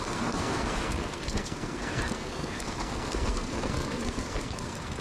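Mountain bike rolling over a rocky dirt trail: a continuous rumble of tyres on dirt with frequent small clicks and rattles from the bike.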